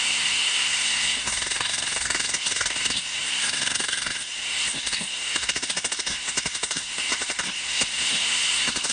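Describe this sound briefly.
Steady whooshing hiss of an electric blower fan running in a blacksmith's shop.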